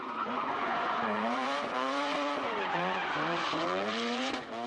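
Mazda RX-7 drift car sliding with its rear tyres spinning and screeching. The engine revs climb and drop several times as the car is steered through the drift.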